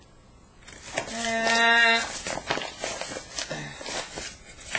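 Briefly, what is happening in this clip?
Flour being scooped with a metal measuring cup from a paper flour bag and tipped into a stainless steel mixing bowl: rustling of the bag and light scrapes and taps.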